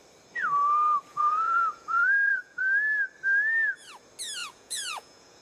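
Loud clear whistling: five held notes, each rising slightly in pitch, followed by three quick whistles that sweep steeply downward.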